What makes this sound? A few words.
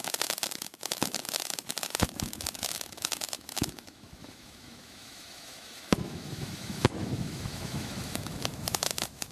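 firework fountain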